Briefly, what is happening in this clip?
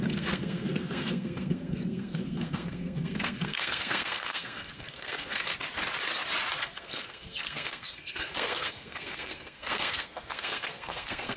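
Leafy green vegetable stalks snapped and torn off by hand.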